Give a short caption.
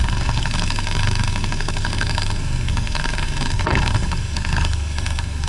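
Off-road 4x4's engine idling with a steady low hum, heard from inside the cabin.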